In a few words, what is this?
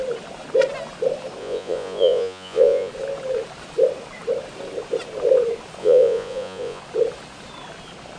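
pigeon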